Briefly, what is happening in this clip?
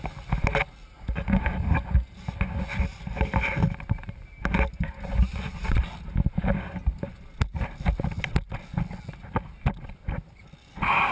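Water sloshing against the hull of a small fishing boat, with many irregular sharp knocks and clicks.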